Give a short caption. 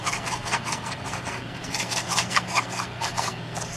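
Paintbrush bristles scrubbing acrylic paint into canvas in quick rasping strokes, in bursts with short pauses between.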